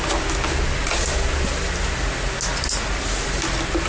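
Scattered small clicks and ticks of a screwdriver and screw working into the plastic housing of a Dyson DC50 vacuum cleaner, with two sharper clicks about two and a half seconds in and a quick pair near the end.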